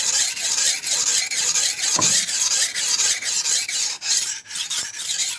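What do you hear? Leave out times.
A leaf-spring-steel knife blade stroked rapidly back and forth on the wet coarse side of a Diamond-brand (ตราเพชร) sharpening stone.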